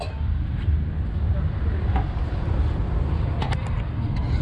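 Steady low rumble of street traffic, with a few sharp metallic clinks of kitchen utensils on top.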